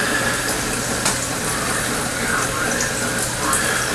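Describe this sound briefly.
A man sniffing at a glass of dark beer: faint short sniffs over a steady background hiss with a low hum.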